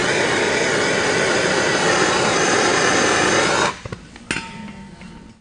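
Handheld gas torch burning with a steady hiss as it heats vinyl wrap film to soften it. It starts with a sharp click and cuts off about three and a half seconds in, followed by fainter sounds and another click.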